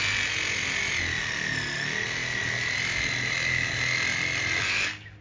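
Yellow cordless electric saw running steadily with a high whine as it cuts through a small tree at its base, stopping suddenly about five seconds in.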